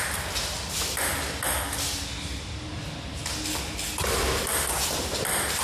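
Table tennis ball clicking off the paddles and the table: a few spaced taps, then a louder knock about four seconds in, then a quicker rally of clicks.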